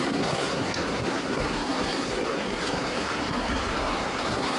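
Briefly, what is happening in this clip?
Shallow stream rushing steadily over stones.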